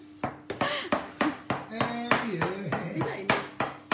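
Metal bench scraper chopping a rope of castagnole dough into small pieces. The blade strikes the floured worktop in sharp knocks, about two to three a second.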